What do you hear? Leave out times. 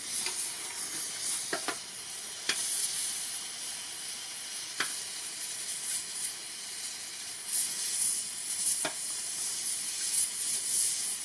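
Oxy-propane torch with a six-flame head hissing steadily while brazing a steel plate.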